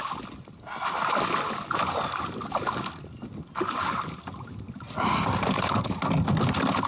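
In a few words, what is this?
water splashing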